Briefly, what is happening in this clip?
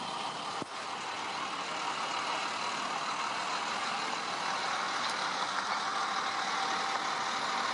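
Flatbed tow truck's engine running close by, a loud, steady noise.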